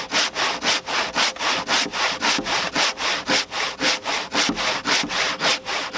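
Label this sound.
handsaw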